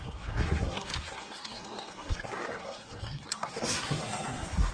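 Water sloshing and lapping around a float tube as it moves through the water, with scattered low knocks.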